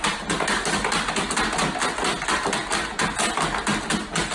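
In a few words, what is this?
dog claws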